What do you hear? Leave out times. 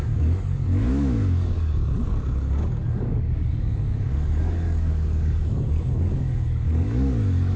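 Honda Grom's small single-cylinder engine running hard under throttle while being ridden.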